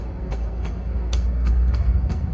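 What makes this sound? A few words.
clicking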